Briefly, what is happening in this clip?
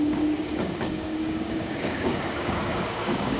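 Meitetsu 5000 series electric train pulling out and passing close by. Its traction motor whine rises in pitch as it gathers speed, and its wheels click over the rail joints.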